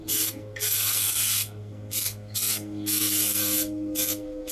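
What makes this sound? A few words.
spray can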